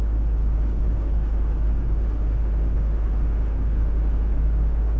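Lorry driving along a road: a loud, steady low rumble of engine and road noise.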